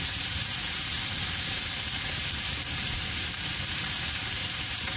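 Salmon frying in a pan, giving a steady hissing sizzle.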